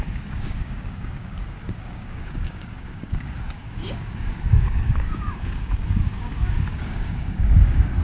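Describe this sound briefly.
Wind rumbling on a phone's microphone during a walk, with scattered footsteps on a gritty path and faint voices of people nearby.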